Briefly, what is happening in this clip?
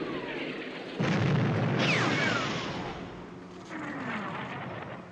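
A military tank's engine humming steadily.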